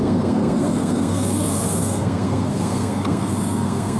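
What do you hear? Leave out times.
Class 43 HST diesel train running past along a station platform: a steady diesel engine drone.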